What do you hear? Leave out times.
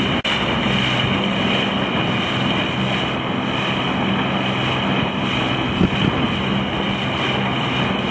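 Wind buffeting the microphone over the steady drone of a boat's engine running, with water rushing past.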